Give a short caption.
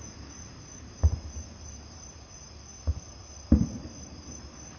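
Distant fireworks shells bursting.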